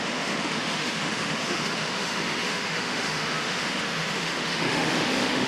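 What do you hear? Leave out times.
Model goods train running on the layout's track, an OO gauge Bachmann LMS Class 2 2-6-0 locomotive hauling a rake of wagons: a steady rolling rumble and rattle of small wheels on rails, louder at times as the train comes nearer.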